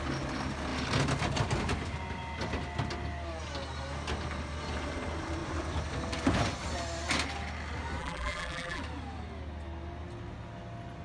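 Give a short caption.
Automated side-loader garbage truck emptying a cart: the diesel engine runs steadily under the hydraulic arm's whine, which rises and falls as the arm lifts and lowers the cart.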